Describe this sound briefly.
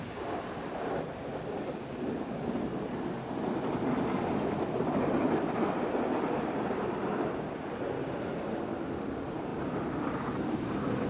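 Snow plows at work, a tractor and plow trucks with engines running and blades scraping and pushing snow. A steady rushing noise that swells a few times as the machines pass.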